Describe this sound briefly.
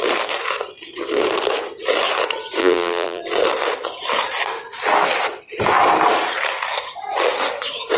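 Lumps of charcoal being bitten and chewed close to the microphone.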